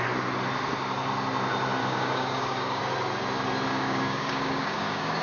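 Class 37 diesel locomotive approaching under power, its English Electric V12 diesel engine running with a steady, deep, pitched note. The engine note steps up right at the start and then holds.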